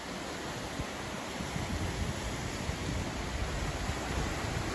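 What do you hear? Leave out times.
Small waves washing in over a dark lava-rock shoreline, with wind rumbling on the microphone.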